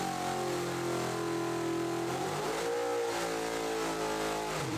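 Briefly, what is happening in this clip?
Pontiac 455 V8 running on an engine dynamometer and revving under load in power pulls.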